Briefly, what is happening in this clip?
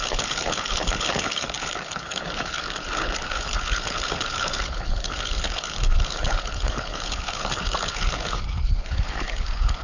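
Spincast fishing reel being cranked to reel in line, its gears giving a fast, steady clicking.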